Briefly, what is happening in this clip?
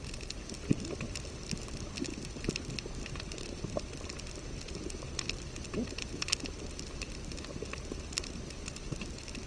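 Underwater coral reef soundscape: a steady crackle of scattered sharp clicks, typical of snapping shrimp.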